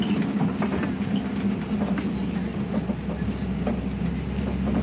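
Open-sided safari truck driving slowly along a rough road: a steady engine drone with scattered knocks and rattles from the vehicle body.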